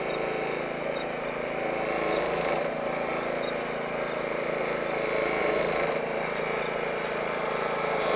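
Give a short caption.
Engine of a bitumen spraying truck running steadily while the road base gets its prime coat.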